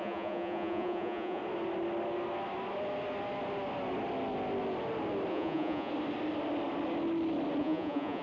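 A pack of late model stock cars racing around a short oval, their V8 engines at full throttle in a steady, loud drone. Several engine notes overlap, rising and falling in pitch as the cars pass through the turns.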